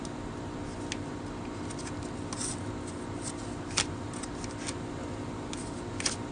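Cardboard 1988 Donruss baseball cards being handled: faint scattered rustles and small clicks as the cards are flipped and moved between the fingers, the sharpest click about four seconds in, over a steady low hum.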